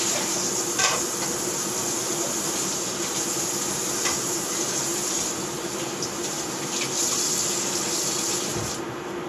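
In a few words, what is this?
water tap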